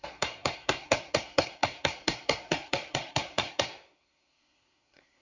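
Small hammer tapping a pin into new wooden beading on an old window sash: about seventeen quick, even taps at four to five a second, stopping about three and a half seconds in.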